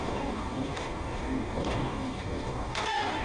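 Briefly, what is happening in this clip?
Badminton rackets striking a shuttlecock in a fast rally.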